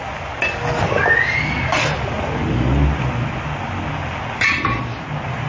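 Metal spatula clanking and scraping against a wok as food is stirred: a handful of sharp metallic knocks with a brief ring, the loudest about four and a half seconds in.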